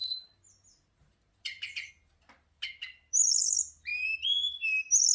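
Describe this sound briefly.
Hill blue flycatcher (Cyornis whitei) singing.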